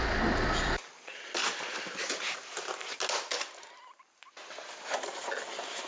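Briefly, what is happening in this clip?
1987 International Paystar dump truck's diesel engine running as the truck is driven slowly in.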